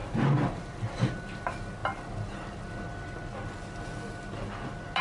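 Wooden spoon stirring diced peppers, onions and salami in a stainless steel saucepan, with a few scraping strokes over the food sizzling in rapeseed oil on low heat. About five seconds in, a single sharp knock with a short ring, the spoon striking the metal pan.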